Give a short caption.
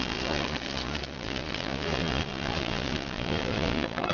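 Egg frying in oil on a hot iron tawa, sizzling steadily.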